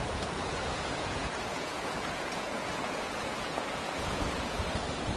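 Mountain stream running over rocks in a rocky valley, a steady rushing of water. Low wind rumble on the microphone comes in over the last couple of seconds.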